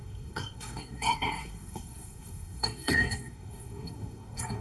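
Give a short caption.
Brass saddle plate being seated by hand into the cast-iron housing of a Yuken A70 variable piston pump: a few scattered metal clinks and knocks, some with a short ring.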